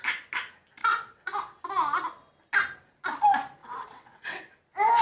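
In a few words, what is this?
baby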